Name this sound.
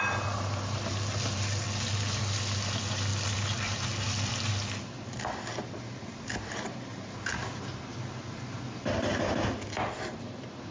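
knife chopping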